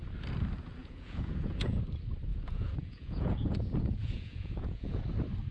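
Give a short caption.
Wind rumbling steadily on the microphone.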